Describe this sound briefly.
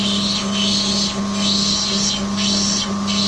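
Wet lapidary grinding machine's motor running with a steady hum.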